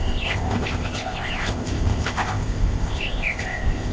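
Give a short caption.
Cockatiels biting and tearing at a hanging leafy green: a string of short crisp clicks and crunches, with a few brief chirps, over a steady low rumble.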